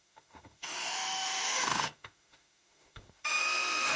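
Cordless screwdriver with its clutch set at 5, running in two short bursts of about a second each as it drives screws into the grille. The motor whine rises as it spins up at the start of the first burst.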